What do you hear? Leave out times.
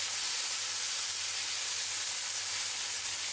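Two venison burger patties frying in fat in a hot cast-iron skillet: a steady, even sizzle.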